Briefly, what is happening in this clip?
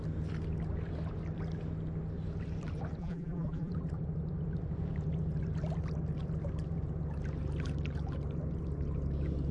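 River current running high, rushing and gurgling around a wading angler's legs, with a steady low rumble and small splashes.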